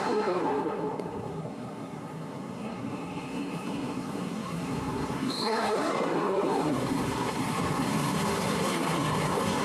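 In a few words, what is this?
commuter train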